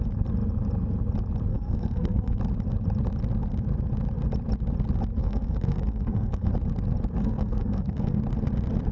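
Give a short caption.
Motorcycle engine running at speed on a gravel road, its note rising and falling with the throttle, over a steady rush of wind and tyre noise.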